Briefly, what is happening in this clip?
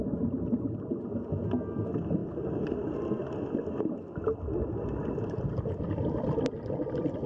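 Muffled underwater sound picked up by an action camera in its waterproof housing: a dense low rumble and gurgle of water, with a few faint clicks.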